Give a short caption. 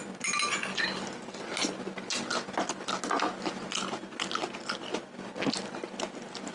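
Close-up chewing of grilled sate kere eaten by hand: wet, irregular mouth clicks, lip smacks and soft crunches.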